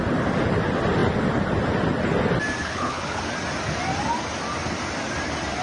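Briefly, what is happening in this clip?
Muddy floodwater rushing through a street in a steady, noisy rush.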